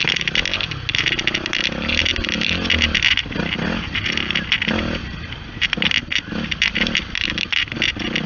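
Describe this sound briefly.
Dirt bike engine running and revving up and down as the bike rides over rough, rutted ground, under constant rattling and knocking of the bike and its mounted camera.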